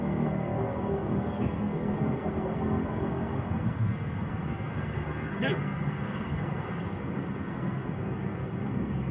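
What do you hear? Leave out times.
Steady low drone of motor traffic running throughout.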